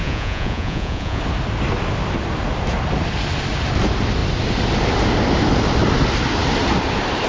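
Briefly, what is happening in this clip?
Rough sea washing and breaking against a rocky shore, with wind buffeting the microphone.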